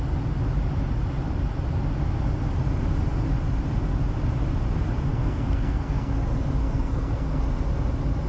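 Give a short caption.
Steady in-cabin highway noise of a 1996 Ford Thunderbird at cruising speed.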